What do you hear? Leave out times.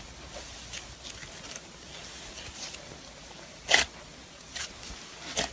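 Hands squishing and kneading a thick, fluffy white slime: soft crackling throughout.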